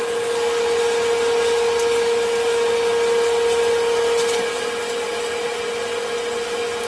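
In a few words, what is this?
hum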